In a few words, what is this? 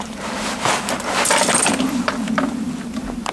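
climbing harness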